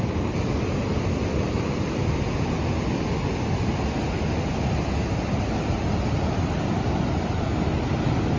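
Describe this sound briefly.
Flooded Sainj river rushing past in spate: a steady, unbroken noise of fast, heavy water.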